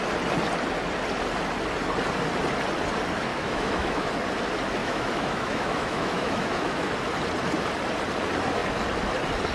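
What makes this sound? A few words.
waterfall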